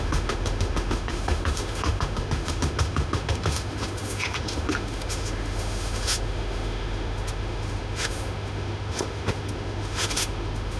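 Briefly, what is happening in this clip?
A stamp inked on a StazOn ink pad and pressed down onto the paper again and again.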